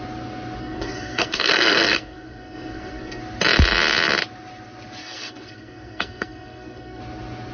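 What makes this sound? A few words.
welder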